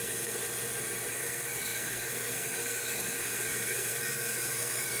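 Bandsaw running, its blade cutting a curve through a thick walnut block: a steady, even hiss with a faint steady hum underneath.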